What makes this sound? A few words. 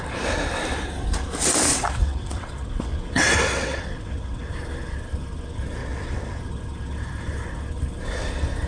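footsteps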